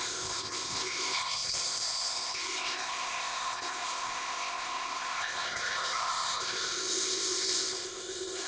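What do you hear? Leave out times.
Electric motors and gearboxes of a Huina 580 RC excavator whining as the boom, arm and bucket move, each movement a held tone that glides up or down in pitch as it starts and stops.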